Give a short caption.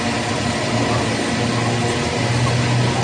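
Metal lathe being started with an axle shaft chucked in it.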